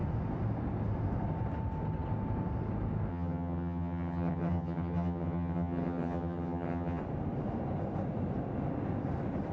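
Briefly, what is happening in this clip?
Running sound inside a Kintetsu 5200 series electric motor car: traction motor and gear whine over a steady rumble, the whine drifting slowly lower in pitch.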